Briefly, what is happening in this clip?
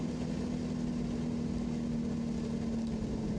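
Nissan 350Z's 3.5-litre V6 engine pulling along the track, heard inside the cabin. Its note holds fairly steady for a long stretch.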